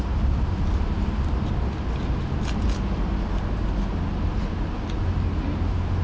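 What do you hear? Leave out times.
Steady low rumble of street traffic.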